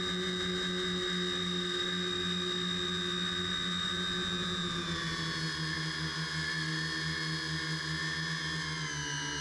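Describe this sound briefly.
The tricopter's three brushless motors and 10x4.5 propellers buzzing in flight, heard from the onboard camera.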